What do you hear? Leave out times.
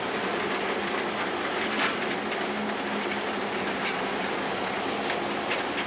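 Drive machinery of a 1930 Moore Speedcrane running: its Cummins diesel engine, with the spinning ring gear and drums of the gear train giving a steady mechanical clatter and a few light knocks.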